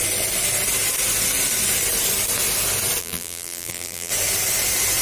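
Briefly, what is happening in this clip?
Shredded cabbage and scrambled egg sizzling in a pan: a steady, soft hiss.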